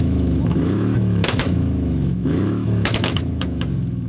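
Tuned Mercedes-Benz E500 (W212) twin-turbo V8 revved repeatedly while standing still, its exhaust crackling and banging in sharp clusters of pops as the revs drop, from a 604 hp EPC Tuning stage 3 map with pops and bangs.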